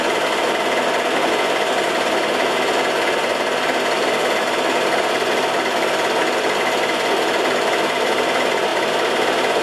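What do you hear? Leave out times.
A home-movie film projector running steadily, its mechanism making an even, unbroken mechanical noise.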